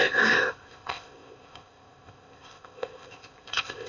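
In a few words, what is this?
voice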